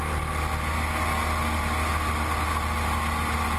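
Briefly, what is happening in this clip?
Great Lakes 2T-1A-2 biplane's four-cylinder Lycoming engine and propeller droning steadily in flight, with rushing air noise over it.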